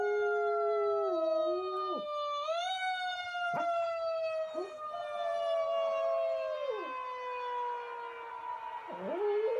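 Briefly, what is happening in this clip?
A siren wails in long, slow rising and falling sweeps.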